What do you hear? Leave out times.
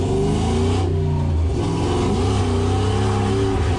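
SN95 Ford Mustang drift car's engine revving up and down over and over while drifting, heard from inside the stripped cabin.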